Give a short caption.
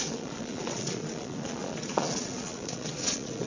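Pages of a handheld Bible being leafed through: soft rustles and flicks of paper over a quiet room.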